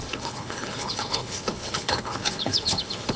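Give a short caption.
Ratchet wrench clicking in short runs, with steel wrenches clinking on hydraulic hose fittings as they are tightened.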